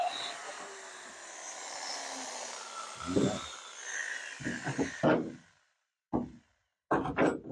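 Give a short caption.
A corded electric drill runs.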